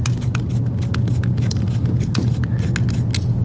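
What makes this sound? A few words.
door roller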